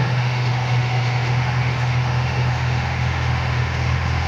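Steady low hum of an engine running at an even pace.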